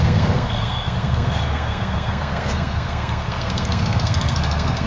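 A steady low motor rumble, with a faint high-pitched tone that comes and goes and a rapid faint ticking near the end.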